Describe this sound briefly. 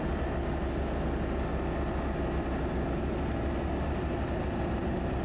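Asphalt paver's diesel engine running steadily while laying asphalt, a constant drone with a steady hum in it.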